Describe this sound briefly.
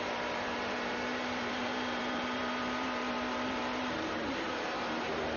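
Indy NXT car's turbocharged four-cylinder engine at racing speed, heard from the cockpit.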